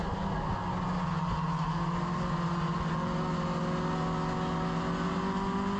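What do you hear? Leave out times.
A Strictly Stock Mini race car's four-cylinder engine, heard from inside the cockpit at racing speed.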